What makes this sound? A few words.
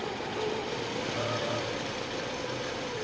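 car engine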